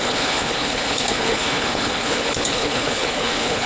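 Computer mouse clicking faintly: two pairs of quick clicks about a second and a half apart, over a low steady hiss.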